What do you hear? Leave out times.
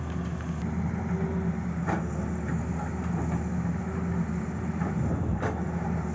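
Tata Hitachi crawler excavator's diesel engine running steadily under working load as it digs.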